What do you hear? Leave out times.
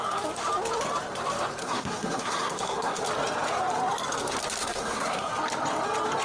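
A large flock of hens in a poultry house clucking all together in a steady chatter.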